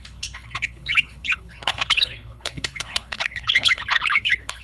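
Budgerigar chattering: a fast run of short chirps, clicks and warbling notes, busiest in the last two seconds.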